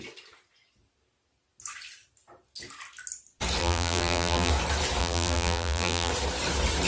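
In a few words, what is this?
bathtub filling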